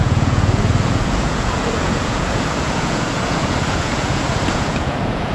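A motor vehicle's engine running, with wind rushing over the microphone.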